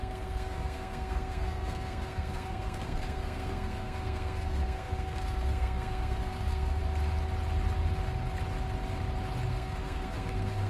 Estepona promenade, fountain
Estepona, sitting on pumping set between two fountains